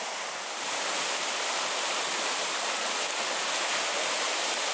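Fountain jets splashing and falling back into the basin: a steady rushing hiss that grows a little louder about a second in.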